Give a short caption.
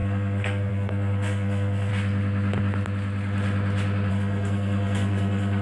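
A steady low mechanical hum, with a few sharp clicks and light crinkling as a kitten plays on a plastic sheet around a plastic ball-track toy.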